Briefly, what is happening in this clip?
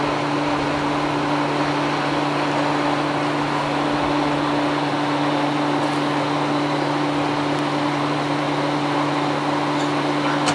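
A steady low mechanical hum with an even hiss over it, unchanging throughout.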